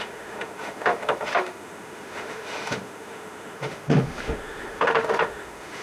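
Clicks and knocks of hands handling an opened desktop PC's sheet-metal and plastic case, with one heavy thump about two-thirds of the way through as the case is turned on the desk, followed by a quick run of clicks.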